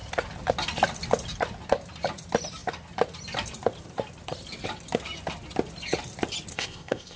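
A harness horse's hooves clip-clopping on a paved path at a steady walk, about four hoof strikes a second, with a low steady rumble underneath.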